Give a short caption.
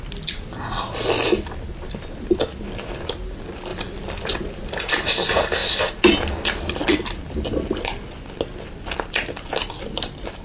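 Close-up eating sounds: biting and chewing fried momos and soupy noodles, with repeated short crunchy clicks and louder wet bursts of noodles being slurped.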